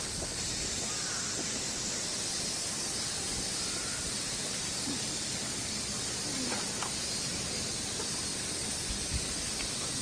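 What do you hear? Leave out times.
Steady high-pitched outdoor hiss with no clear single source, and a few faint soft knocks.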